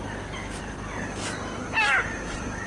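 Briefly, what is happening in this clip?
Megapode calls.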